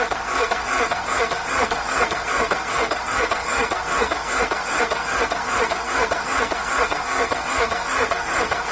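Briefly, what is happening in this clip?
A Toyota 86's engine cranking on the starter without catching.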